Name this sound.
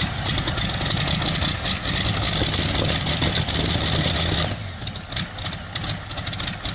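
tractor engine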